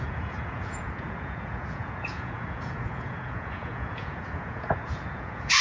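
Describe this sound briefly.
A white-tailed deer's alarm snort.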